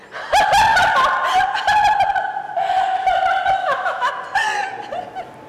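High-pitched giggling laughter in short bursts, with a few sharp clicks among it, fading toward the end.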